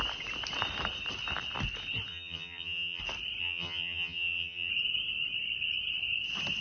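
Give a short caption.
Chorus of spring peepers: many high peeping calls blending into a steady shrill drone.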